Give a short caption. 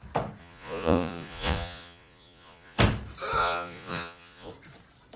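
A man's wordless grunts and groans of effort, broken by several sharp knocks and thumps.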